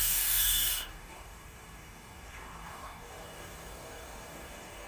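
Rajaram CNC bangle-cutting machine at work on a gold bangle. A loud hissing whine lasts about the first second and cuts off suddenly, leaving a quieter steady machine hum with a faint high whine.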